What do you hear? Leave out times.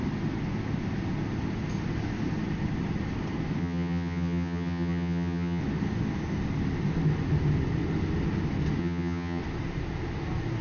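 Cabin noise inside a Boeing 777-300ER taxiing: a steady low rumble from its GE90 engines at taxi power and the rolling airframe, with a faint steady high whine.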